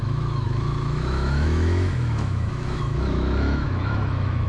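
Hero Xtreme 160R 4V's single-cylinder four-valve engine and exhaust running at low road speed, the revs rising and dropping back a couple of times as the throttle is opened and eased.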